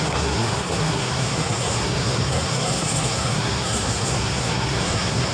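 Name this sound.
ambience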